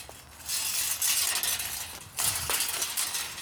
Srem, Zwirowa road, old paved road towards hospital - steel tape and a cat
dragging a long, twisted, found on a nearby construction site steel tape on the paved road. suddenly a young cat ran out from the site interested in the moving tape, chasing it and meowing.
Srem, Poland, 20 April 2014